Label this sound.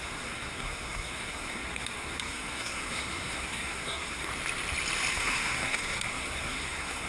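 river rapids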